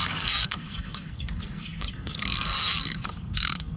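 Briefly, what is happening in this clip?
Spinning reel cranked in short spurts while a hooked carp is on the line: about five bursts of whirring gear noise, each with a thin high whine.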